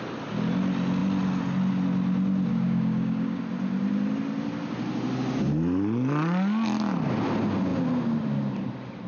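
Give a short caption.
Sports car engines running and revving in street traffic.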